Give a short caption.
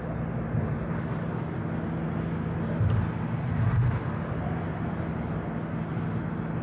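Garbage truck engine running steadily, a low even hum.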